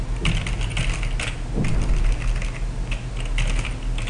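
Keystrokes on a computer keyboard: irregular clicking as text is typed, with one louder knock about two seconds in, over a low steady electrical hum.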